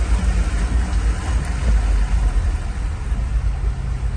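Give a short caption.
Low, steady rumble inside a car's cabin as it moves slowly along a flooded road, with a few dull thumps.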